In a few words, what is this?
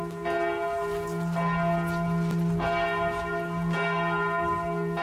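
church bell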